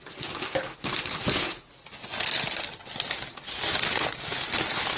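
Crumpled paper packing rustling and crinkling in irregular bursts as a hand digs through a cardboard shipping box.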